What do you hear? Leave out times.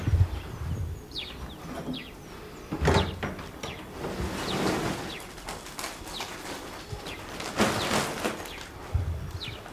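Rustling and soft knocks of a large sack being handled and a person moving about, with short high chirps scattered throughout.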